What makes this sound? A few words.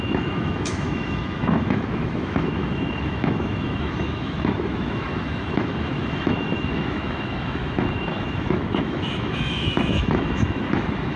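fireworks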